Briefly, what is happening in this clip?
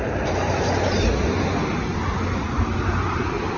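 Road traffic.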